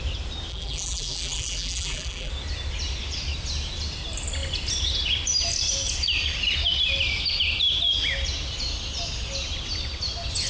Chindrieux, France - Rossignol et pouillot véloce.
Au coeur de la forêt de Chautagne le matin, rossignol, pouillot véloce, faisan..... enregistreur DAT DAP1 Tascam, extrait d'un CDR gravé en 2003.
Auvergne-Rhône-Alpes, France métropolitaine, France, 24 May 2003, 08:00